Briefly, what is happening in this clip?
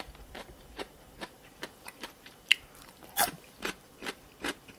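Close-miked chewing of spicy stir-fried cartilage (pork cartilage and chicken feet), with many irregular wet crunches and sharp clicks as the gristle is bitten through.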